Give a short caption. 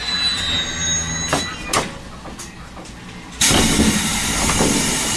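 Inside a JR Kyushu 811 series train standing still: a couple of sharp knocks.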